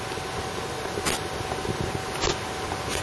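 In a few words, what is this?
camera handling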